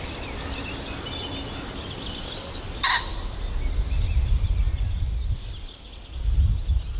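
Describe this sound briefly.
Woodland bird ambience: small birds chirping and twittering.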